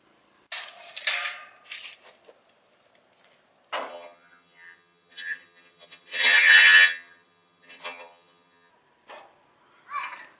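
Small metal parts and hand tools clinking and clattering in scattered short knocks, with one louder metallic rattle lasting about a second just past the middle.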